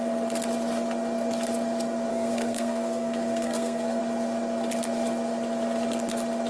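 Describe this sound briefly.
Steady hum with two held tones, one low and one higher.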